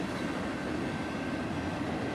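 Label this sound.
freight train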